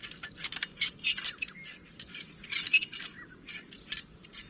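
Quick, irregular metal clicking and scraping as a multi-purpose folding entrenching tool is put together: the knife slid into its hollow handle and the handle parts threaded together, with one sharp click about a second in. A few bird chirps.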